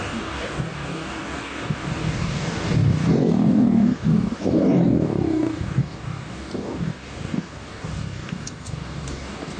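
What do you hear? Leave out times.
A vehicle engine idles steadily.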